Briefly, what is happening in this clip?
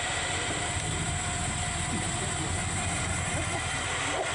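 Off-road 4x4 engine running steadily at low revs, with faint voices in the background.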